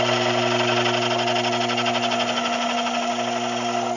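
Sherline mini lathe running, its motor and spindle giving a steady whine with a fast, even pulsing above it, as the cutter takes a light taper pass on the spinning metal workpiece. The higher noise drops away about four seconds in.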